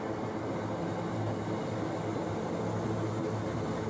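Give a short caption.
Electric multiple unit pulling into the platform and slowing, growing louder as it comes in.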